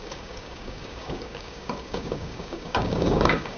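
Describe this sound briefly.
A wooden spoon stirring a thick potato-and-tomato curry in an aluminium pot. Scattered clicks and scrapes of the spoon against the pot sound over a soft sizzle.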